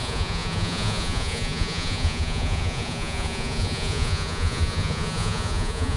角板山公園, 桃園市復興區 - walking in the park
in the park, Lawn mower, Traffic sound, Tourists, Dog, The plane flew through